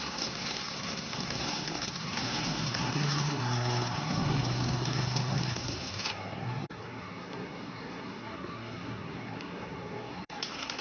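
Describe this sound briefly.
Stick-welding arc crackling and hissing in two runs.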